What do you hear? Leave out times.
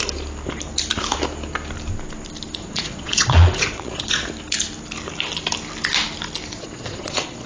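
A person eating by hand close to the microphone: chewing and biting, heard as a run of wet smacks and sharp clicks.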